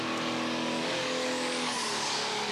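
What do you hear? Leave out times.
Multi-engine Ford pulling tractor with four turbo engines running hard under load during a pull, a steady drone.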